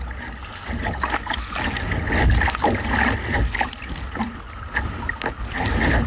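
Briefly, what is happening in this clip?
Strong gusty wind buffeting the microphone, with choppy waves slapping a kayak's hull and paddle blades splashing into the water. The loudness rises and falls irregularly.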